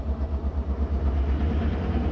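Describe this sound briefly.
Diesel locomotive engine of a Norfolk Southern EMD road switcher running as the train approaches.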